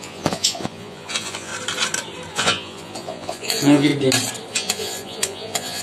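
Stainless steel bowls and utensils clinking and knocking against each other, in scattered separate clinks.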